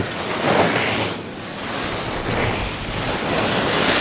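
Ski edges carving and scraping on the snow of a giant slalom course, a hiss that swells with each turn about every one and a half seconds.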